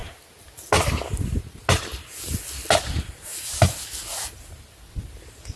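Chopping strikes on wood, five blows about a second apart, the first the loudest.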